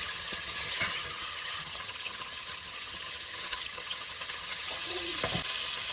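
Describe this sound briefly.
Onions and chicken pieces sizzling in hot oil in a nonstick pot, stirred with a plastic spatula that scrapes and taps against the pot.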